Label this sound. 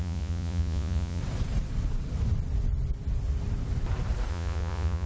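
wind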